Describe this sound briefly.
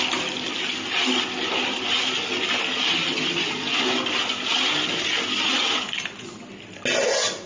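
Rice batter being poured into boiling water in a metal pot while a ladle stirs it: a steady wet swishing.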